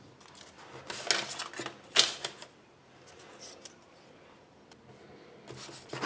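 Small plastic parts of a Kinder Surprise writing toy and paper being handled: a scatter of light clicks and rustles, the sharpest click about one and a half seconds in, with more rustling near the end.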